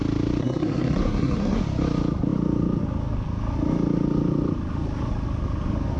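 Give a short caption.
A vehicle engine running continuously, its pitch rising and falling with the throttle.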